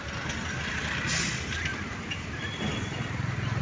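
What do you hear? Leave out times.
Road traffic with a heavy truck's engine passing.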